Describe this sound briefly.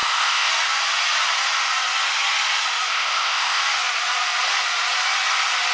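Cordless screwdriver's motor running with a long drill bit spinning in the chuck: a steady whirring whine.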